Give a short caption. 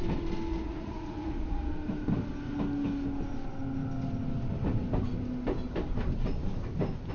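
Enshu Railway 1000 series electric train running, its traction motors whining in several tones that fall in pitch as the train slows, over wheel rumble and clacks at the rail joints.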